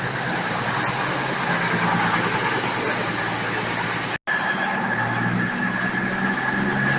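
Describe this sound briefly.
Diesel train engine idling steadily with a low hum.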